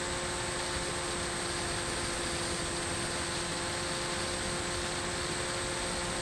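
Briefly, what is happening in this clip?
Bixler 2 RC plane's electric pusher motor and propeller running at a steady, unchanging pitch, heard from the onboard camera, with a steady rush of wind noise.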